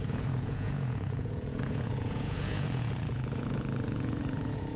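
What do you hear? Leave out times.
Dirt bike engine running and revving as the bike is ridden up a narrow dirt trail, the pitch rising and falling with the throttle.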